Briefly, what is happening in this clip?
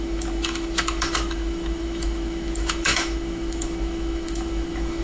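Computer keyboard keys tapped in a few short runs of clicks.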